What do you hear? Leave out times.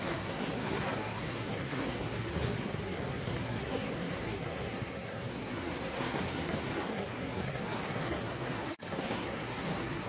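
Floodwater rushing and churning in white foam below a barrage's open sluice gates: a loud, steady rush of water.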